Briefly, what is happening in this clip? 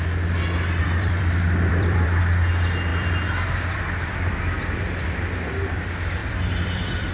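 City ambience.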